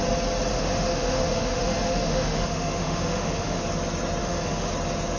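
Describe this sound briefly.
Truck crane's engine and hydraulics running with a steady hum and whine.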